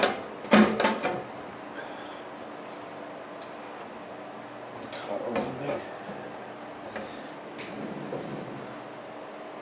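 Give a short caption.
Sheet-metal cover of a vintage all-metal transistor amplifier being worked loose and slid off its chassis by hand.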